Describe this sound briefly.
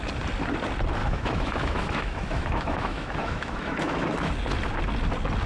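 Mountain bike riding down a dry dirt trail: tyres crunching over dirt, roots and stones, with frequent short knocks and rattles from the bike on the bumps, over a steady low rumble of wind on the microphone.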